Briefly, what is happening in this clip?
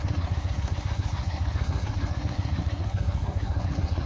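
1962 BMW R60/2's 600 cc flat-twin (boxer) engine idling with a steady, even beat.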